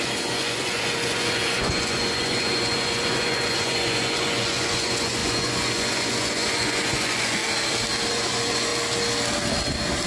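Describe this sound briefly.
Vacuum cleaner running steadily with a constant whine as its floor head is pushed over a hardwood floor, sucking up scattered confetti and small debris. A few short clicks stand out.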